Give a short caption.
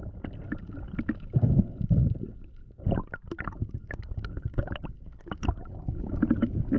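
Underwater sound picked up by a diver's camera: a continuous low water rush and gurgling, with irregular knocks and clicks from the diver moving and handling gear.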